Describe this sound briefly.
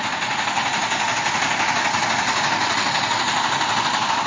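Ridable-scale railway freight cars rolling past with a rapid, continuous clatter of wheels over the rails.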